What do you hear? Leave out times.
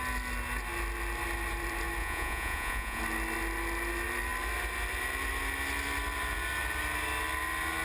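Sylva Phoenix sports racing car's engine heard from the cockpit at racing speed: it climbs in pitch through the gears and drops sharply on gear changes and braking, over and over. A steady low rumble of wind on the microphone runs underneath.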